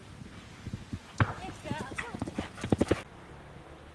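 Hoofbeats of a horse galloping on turf as it lands over a cross-country fence, a quickening run of thuds that cuts off abruptly just over three seconds in.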